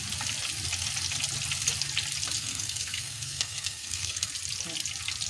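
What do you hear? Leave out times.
Chicken pieces deep-frying in hot oil, a dense, steady crackle and sizzle of bubbling oil over a low hum.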